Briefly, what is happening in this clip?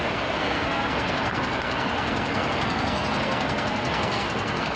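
Heavy truck diesel engines running as trucks drive off.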